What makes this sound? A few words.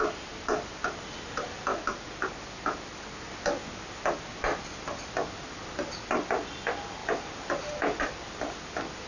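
pen on whiteboard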